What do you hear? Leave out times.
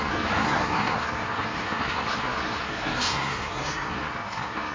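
A car heard from inside the cabin while it is driven: steady road noise under a low engine hum. A handful of sharp knocks and clicks sound through it.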